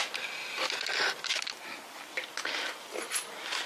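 Sharp clicks and light knocks of hand work on the motorcycle's rear fender fittings: one loud click at the start, a quick cluster about a second in, then a few single ticks.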